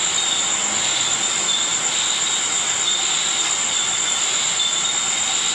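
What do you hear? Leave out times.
Steady, high-pitched chorus of night insects, several unchanging tones over a hiss, with faint distant voices underneath.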